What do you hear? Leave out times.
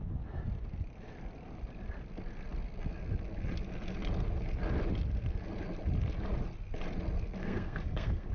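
Wind buffeting the microphone of a camera mounted on a mountain bike, over the rattle and knocks of the bike rolling along a dirt and rock trail.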